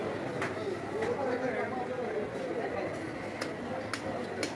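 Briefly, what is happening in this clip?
Many voices chattering in a busy meat market.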